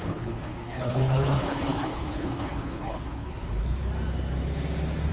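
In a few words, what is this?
car engine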